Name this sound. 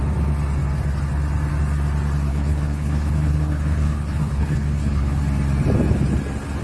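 truck engine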